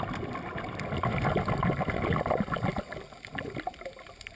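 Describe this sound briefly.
Scuba diver breathing through a regulator underwater.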